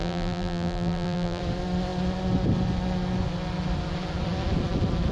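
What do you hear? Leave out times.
DJI Phantom 3 Advanced quadcopter hovering close by, its four propellers making a steady, insect-like buzzing hum.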